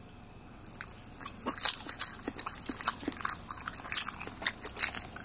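A person eating close to the microphone, chewing and biting a mouthful of fish sausage and rice, with many small wet clicks and smacks. A louder crunchy burst comes near the end.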